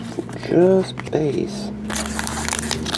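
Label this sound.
card pack wrapper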